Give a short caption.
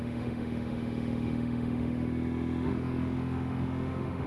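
Motorcycle engine running at a steady, even speed, heard from on board the camera motorbike riding ahead of a group of road cyclists.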